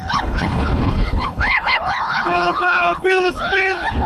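Riders whooping and shrieking on a swinging fairground ride, with wind rumbling on the microphone as the ride swings. Near the end, a run of four short, steady-pitched hoots.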